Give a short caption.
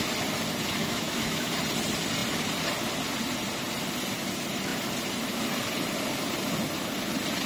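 Conveyor tunnel car wash running: large rotating brushes scrubbing a wet car while water sprays over it, a steady rush of noise.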